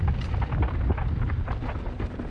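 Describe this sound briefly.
Mountain bike rattling and clattering over a rocky, stone-paved trail section, with many quick sharp knocks. Wind buffets the helmet camera's microphone throughout as a steady low rumble.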